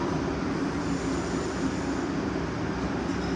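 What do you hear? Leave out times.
An R62A subway train on the 1 line pulls in along the station platform, with a steady rumble of steel wheels on the rails.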